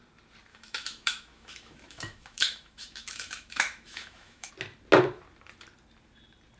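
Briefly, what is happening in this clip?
Kitchen shears snipping through sauce-covered king crab shell and fingers cracking it open.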